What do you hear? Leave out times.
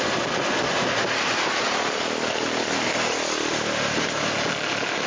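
Motorcycle engine accelerating.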